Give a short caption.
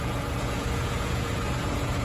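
Steady low mechanical hum with an even hiss, unchanging throughout, with no distinct events.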